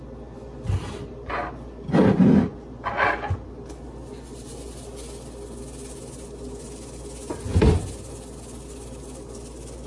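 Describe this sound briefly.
Kitchen handling sounds.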